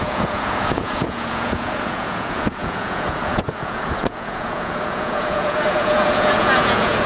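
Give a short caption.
Car driving along a road, heard from inside.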